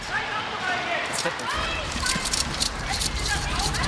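Distant shouting and screaming voices, a woman in distress amid a loud argument. From about one and a half seconds in, quick footsteps of people running on a path, several steps a second.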